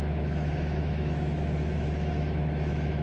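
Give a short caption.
Cessna 152's four-cylinder Lycoming engine and propeller droning steadily in cruise, heard from inside the cabin.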